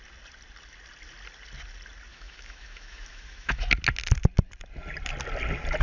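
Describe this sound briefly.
Steady rush of a fast-flowing river, with two stretches of close splashing and knocking against the microphone.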